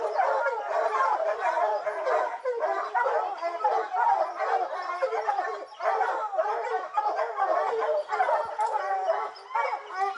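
A pack of hunting hounds baying without pause, several dogs barking and bawling over one another, the sound of hounds holding a bear at bay in a rock hole.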